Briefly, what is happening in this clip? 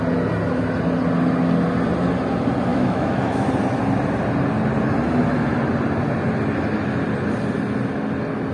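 Street traffic.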